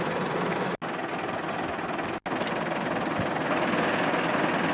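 Steady engine noise of the truck-mounted crane running while it lifts the statue, cutting out sharply to silence twice, about one second and two and a half seconds in.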